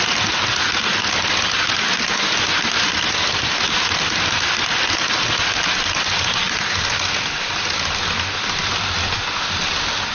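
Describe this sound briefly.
HO-scale E5 series shinkansen model running past on KATO Unitrack, its metal wheels making a dense rattling clatter over the rail joints.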